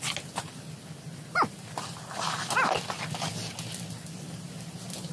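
Two short, high animal cries: a falling one about one and a half seconds in, then a louder, wavering one a second later.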